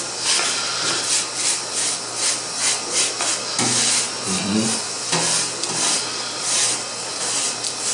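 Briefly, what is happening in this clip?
Paintbrush bristles sweeping soot across the inside of a wood-burning cookstove, a quick run of short, scratchy strokes that pushes the soot down into the combustion chamber.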